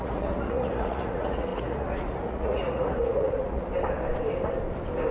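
Railway platform ambience: footsteps on stone paving and the murmur of other travellers' voices over a steady hum.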